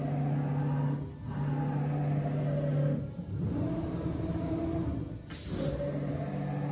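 Axis drive motors of a CNC router whining as the gantry and spindle make a tool-change move. The pitch rises and falls with each speed-up and slow-down, in four runs of about a second and a half each. A short hiss of compressed air comes about five and a half seconds in.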